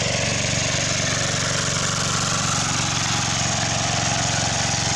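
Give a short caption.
Small engine of a hand tractor running steadily as it drags an implement through a flooded rice paddy, with an even low drone and no change in speed.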